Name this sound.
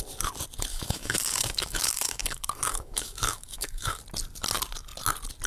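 chewing chips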